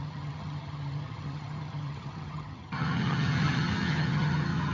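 Off-road 4x4's engine running at a steady note. About three seconds in, the sound jumps suddenly to a much louder, steady engine sound that holds to the end.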